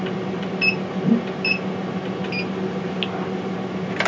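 Three short, high beeps from an HxC floppy-drive emulator as its buttons are pressed to pick a disk image, over the steady hum of the TRS-80 Model 16B. Near the end comes a quick burst of keystrokes on the Model 16B's keyboard.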